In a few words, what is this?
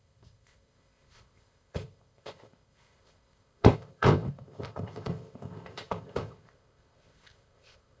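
barrel organ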